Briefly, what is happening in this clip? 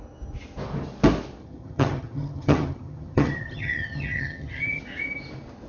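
Sofa cushions being picked up, slapped and dropped onto a fabric sofa.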